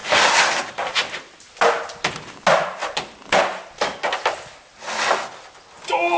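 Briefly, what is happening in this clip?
A string of sharp knocks, cracks and taps, with scraping in between, as a cured fiberglass shell is pried and worked free of its waxed mold and handled.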